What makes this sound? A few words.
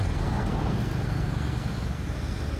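vehicle engine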